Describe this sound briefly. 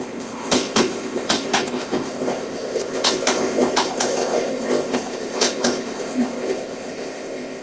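Passenger train hauled by an NSB El 18 electric locomotive passing close by, its coach wheels clicking over rail joints in quick groups over a steady hum.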